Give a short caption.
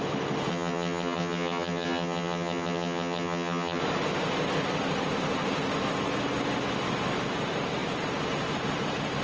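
Engine-room din of one of the ship's MAN V20 diesel generator engines running steadily under part load, a dense, even drone with a fast firing rhythm and a ventilation hum.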